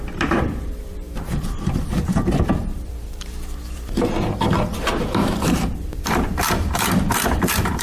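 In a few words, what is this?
clicking mechanism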